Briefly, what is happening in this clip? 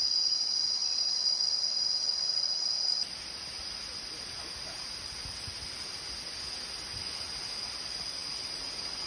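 A steady, high-pitched insect chorus, several close tones held without a break.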